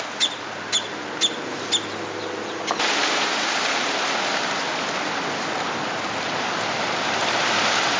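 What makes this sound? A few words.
bird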